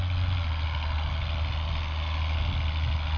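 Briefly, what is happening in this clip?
John Deere tractor's diesel engine running loud and steady.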